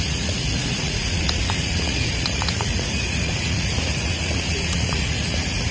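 Steady outdoor background hiss with no clear source, broken by a few faint, brief ticks.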